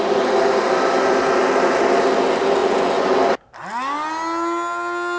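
An electric appliance runs with a rushing noise and a steady hum, then stops abruptly about three and a half seconds in. After a brief gap, a blade coffee grinder's motor starts and spins up to a steady, high whine.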